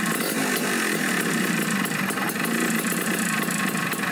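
Two-stroke motorcycle engine running loud and steady at the exhaust, with a fast irregular rattle through it.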